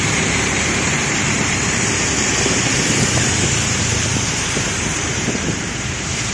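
Steady rushing noise from a moving vehicle on a rain-soaked road: wind on the microphone and tyres running over wet tarmac, dropping a little about halfway through.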